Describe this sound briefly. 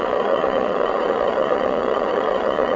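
Heavy diesel truck engine sound running steadily, as simulated for a remote-control dump truck.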